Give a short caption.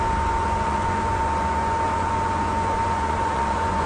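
Steady hiss and low hum with a constant high-pitched whine, like electrical noise on the recording.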